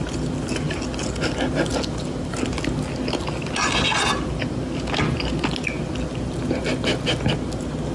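A cat biting and chewing food taken from a fork, with small clicks throughout. A short scrape about halfway through, and a sharp click a second later, fit the metal fork against the plate.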